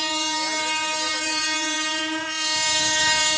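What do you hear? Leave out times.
Air horn of an approaching Indian Railways electric locomotive, sounded as one long continuous blast with a rich stack of harmonics.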